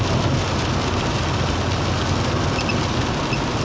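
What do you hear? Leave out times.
Steady road noise of a car at expressway speed, heard inside the cabin: tyre and engine noise with a strong low hum.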